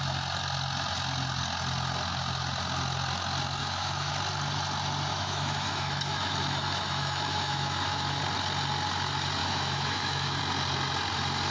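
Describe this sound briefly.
Tractor diesel engine running steadily under load while a PTO-driven rotary mulcher shreds dry sugarcane trash, a dense chopping noise over a pulsing engine note.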